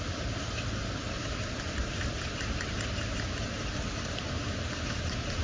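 Steady low rumble of a portable gas stove's burner flame, with scattered light crackles from the sauce cooking in the pan over it.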